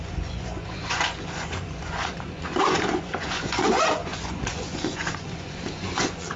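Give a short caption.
Zippers on a Nike Tanjun backpack being pulled along and the bag's fabric and webbing straps rubbing as it is handled, in short irregular rasps and rustles.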